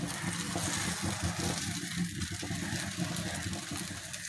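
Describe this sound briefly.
Paratha frying in hot oil in a non-stick pan.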